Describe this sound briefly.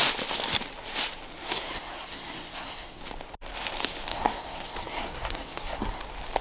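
A person's footsteps walking at an irregular pace over the ground.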